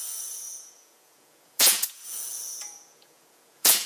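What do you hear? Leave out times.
Homemade .565-calibre big bore air rifle, a piston valve in a cast iron pipe tee run from 120 psi shop air, firing empty air blasts.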